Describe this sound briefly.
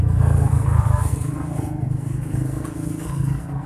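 A motor engine running.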